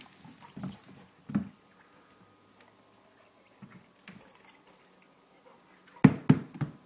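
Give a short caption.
Golden retriever playing with a black Goughnuts Maxx rubber ring toy.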